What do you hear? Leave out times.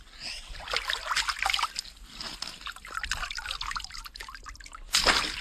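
Water trickling and dripping out of a bamboo polo fish trap lifted from shallow water, with small splashes and light knocks as a hand reaches in for the trapped fish.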